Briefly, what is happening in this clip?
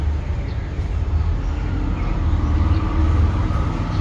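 Steady low rumble of background noise with a faint hum above it, and no distinct event.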